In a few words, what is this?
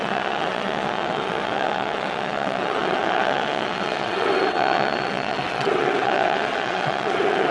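crowd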